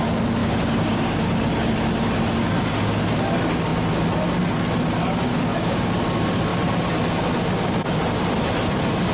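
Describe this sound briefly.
Fire engine's diesel running steadily at pumping speed to supply the hose lines: a continuous low drone with a constant rushing noise over it.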